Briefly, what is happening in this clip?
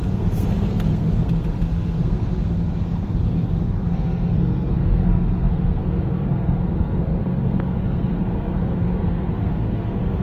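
Steady low road and engine noise of a car driving at freeway speed, heard from inside the cabin.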